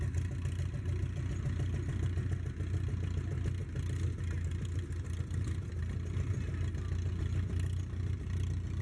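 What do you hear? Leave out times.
Small garden tractor engine running at a steady speed as it tows a train of barrel cars.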